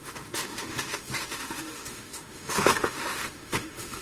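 Soft paper rustling and rubbing as hands press and smooth a freshly glued sheet of heavy paper onto a journal page, with a louder rustle about three seconds in.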